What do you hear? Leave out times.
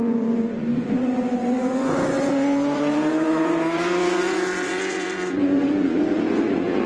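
Endurance-racing superbike engines at full speed.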